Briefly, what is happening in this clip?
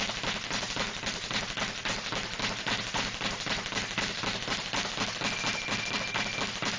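Boxing training.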